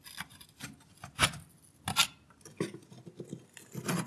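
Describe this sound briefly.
Rusty metal parts of a mechanical coin bank being handled and taken apart: quiet scraping and small metallic clicks and clinks in several short bursts.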